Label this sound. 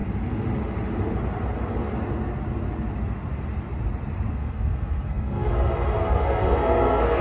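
crossing bell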